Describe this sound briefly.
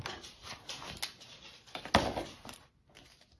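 Thin clear plastic toy bags crinkling in a dense, crackly way as hands handle and pull them open.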